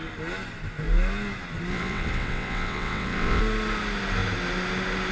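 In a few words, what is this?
snowmobile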